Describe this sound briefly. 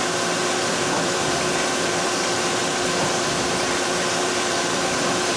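CNC vertical mill cutting under flood coolant: spray hiss under a steady whine of spindle and cutter with several held tones.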